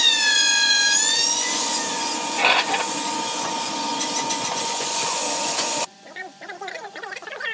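Handheld electric router running with a high whine, its pitch sagging in the first second or two as the bit cuts the wood, with scraping from the cut. It cuts off abruptly about six seconds in, leaving faint short chirping sounds.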